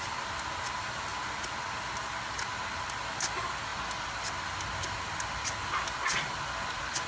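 Ferro rod struck with a steel striker to throw sparks onto a fire starter: a series of short, sharp scrapes at irregular intervals, the loudest about six seconds in, over a steady background hum.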